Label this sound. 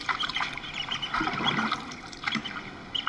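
paddling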